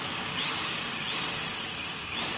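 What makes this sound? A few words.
electric drill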